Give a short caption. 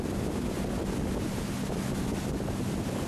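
Inboard engine of a Tige wakeboard boat under load, towing a rider up and along.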